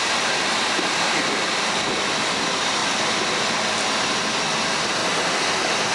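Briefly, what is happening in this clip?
1965 PA-1 PATH subway car running through a station, heard from on board: a steady, even rumble and hiss of wheels on rails and running gear.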